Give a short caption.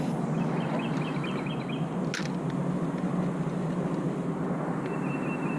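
A spinning rod and reel being cast and retrieved.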